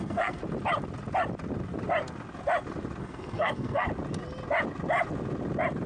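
Dog barking repeatedly, about a dozen sharp barks at roughly two a second with brief pauses, over steady wind and water noise.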